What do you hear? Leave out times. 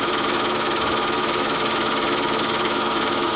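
8 mm film projector running: a steady mechanical whirr and clatter with a constant hum, unchanging throughout.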